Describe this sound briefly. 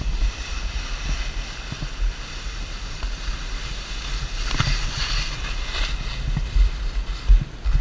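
Wind buffeting the microphone in gusts.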